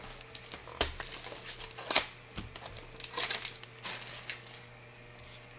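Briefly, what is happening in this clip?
Panini Prizm basketball card box and foil pack being handled and opened.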